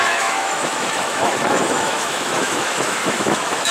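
Two short horn blasts, one at the very start and one near the end, over the steady noise of a walking crowd on a road.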